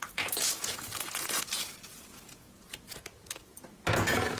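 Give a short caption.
Glossy slime being pressed, poked and kneaded by hand, giving irregular wet pops, clicks and crackles.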